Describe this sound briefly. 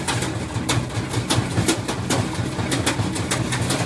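Front-loading washing machine on a spin cycle with a heavy, unbalanced load, the drum banging rapidly and the cabinet rattling over the hum of the motor.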